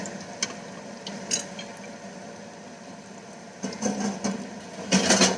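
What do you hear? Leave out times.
Oil sizzling steadily as spring rolls deep-fry, broken by metal clatters of utensils against the pan: a mesh splatter screen set on and taken off and a wire strainer knocking on the rim. The clatters come in a few groups.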